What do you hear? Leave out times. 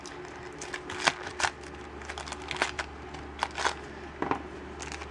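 Plastic toy packaging being opened by hand: a Shopkins basket's plastic shell clicks as it is pried open, and the small plastic blind bag inside crinkles as it is torn apart. The sound is irregular crackling with scattered sharp clicks.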